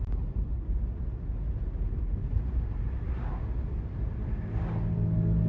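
Road noise inside a moving car: a steady low rumble of tyres and engine, with a low hum growing a little louder near the end.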